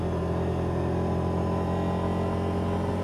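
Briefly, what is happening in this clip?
Yamaha Viking side-by-side's single-cylinder engine running as a steady drone while driving at an even speed, heard from inside the open cab.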